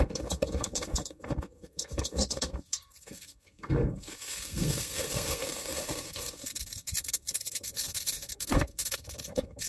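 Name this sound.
vegetable peeler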